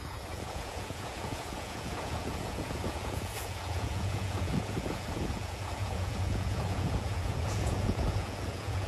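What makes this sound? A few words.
truck engine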